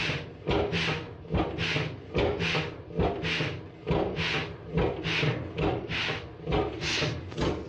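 1928 Beijer 13 hp single-cylinder two-stroke hot-bulb oil engine running at zero rpm: with the injection pump turned right down, each weak firing only bounces the piston back on compression instead of turning the flywheel over. A regular rhythm, roughly two a second, of rasping hisses from intake air sucking in through the reed valve, with a sharp knock at each firing.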